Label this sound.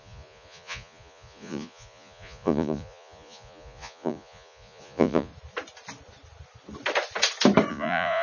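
rooster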